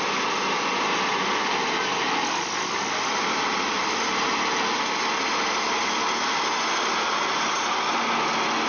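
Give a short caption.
Kubota B7500 HST tractor's 21-horsepower three-cylinder diesel running steadily, driving a 72-inch Bush Hog finishing mower whose spinning blades are cutting grass.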